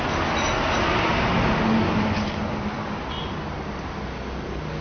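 Steady road traffic noise with the hum of passing motor vehicle engines, briefly louder about two seconds in.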